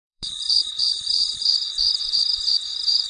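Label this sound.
cricket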